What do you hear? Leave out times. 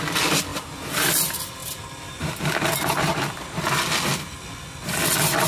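Frosties cereal flakes pouring from a plastic cereal dispenser into a bowl, rattling in about five short bursts as the dispenser is tipped and shaken.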